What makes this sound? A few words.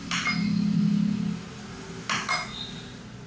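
monitor buttons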